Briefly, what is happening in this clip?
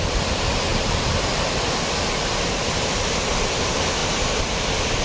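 Waterfall in full monsoon flow pouring down a steep rock face: a steady, loud rush of falling water.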